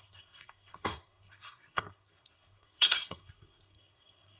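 Hands pressing and turning raw chicken pieces in a seeded flour coating: a handful of soft, irregular taps and crinkles, the loudest about three seconds in.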